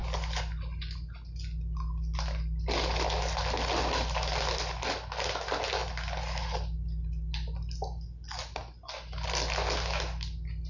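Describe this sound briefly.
Thin plastic salad bag crinkling in repeated bursts as a fork digs through it, with crunchy chewing of salad in between, over a steady low hum.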